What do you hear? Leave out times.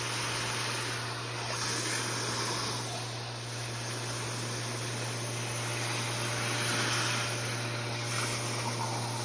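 Industrial central vacuum drawing shot-blast media up through a 3-inch hose and aluminium wand: a steady rush of air with a constant low hum.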